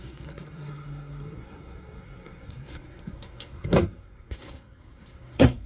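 Two sharp knocks from a wooden cabinet, about a second and a half apart, over a low steady hum.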